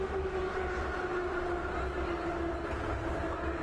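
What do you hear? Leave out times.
Metro train running through a tunnel, heard from inside the car: a steady low rumble with a motor whine that slowly falls in pitch.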